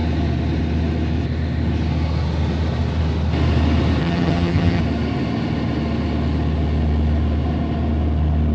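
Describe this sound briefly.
Aerobatic airplane's engine droning steadily in the cockpit in flight.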